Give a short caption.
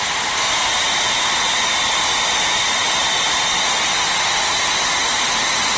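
Portland 14-inch electric chainsaw running at full speed and cutting into a log.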